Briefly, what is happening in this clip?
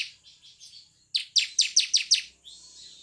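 Bar-winged prinia (ciblek) singing.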